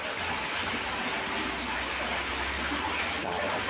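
Steady hiss of background noise coming through a phone's speaker on a video call, with a faint voice briefly near the end.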